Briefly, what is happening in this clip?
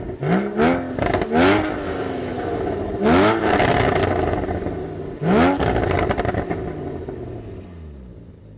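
Porsche Boxster Spyder (981) 3.8-litre flat-six exhaust, idling at a standstill.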